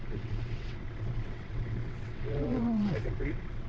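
A man groans in pain from a broken leg: one falling moan about two and a half seconds in, trailing into a few short breaths of voice, over a steady low hum.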